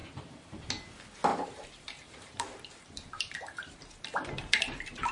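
Water poured from a small glass into a glass measuring cup, then a wooden stir stick tapping and scraping against the glass while stirring a thick xanthan gum and water gel. There are scattered sharp clinks and ticks throughout, with a louder splash-like noise about a second in.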